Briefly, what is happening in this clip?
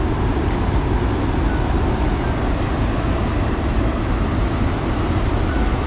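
Water pouring through a dam's three slightly opened spillway shutters: a steady, loud rushing noise.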